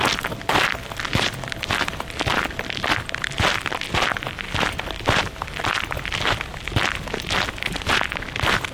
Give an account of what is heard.
Sound effects > Human sounds and actions
A recording of me walking outside on a gravel path in a pair of walking boots.
foley, footsteps, outdoor, recordings, walking